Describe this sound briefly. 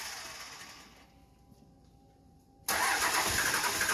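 24-valve Cummins 5.9 L inline-six diesel being cranked on its first start after a fire-ringed head gasket job.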